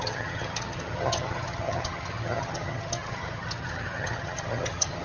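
Charcoal fire under skewered meat in a wire grill basket crackling, with scattered sharp pops a few times a second over a steady low hum.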